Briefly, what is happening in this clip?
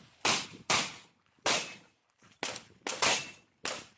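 Handgun fired string after string, mostly as quick pairs of shots with short pauses between, during a practical-shooting stage run.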